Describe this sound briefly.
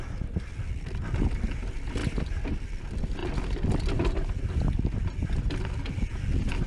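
Mountain bike rolling fast down a dirt trail, with wind buffeting the microphone and the tyres rumbling over the ground. Frequent short rattles and knocks come from the bike as it goes over bumps.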